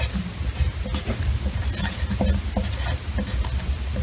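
Pencil writing on a sheet of paper: faint, irregular scratches and small taps of the lead as figures are written.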